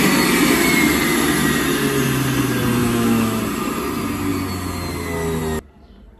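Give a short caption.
Hannover 4-in-1 food processor's stainless-steel juice extractor running empty at speed on its pulse setting: a steady motor whine that eases slightly in level.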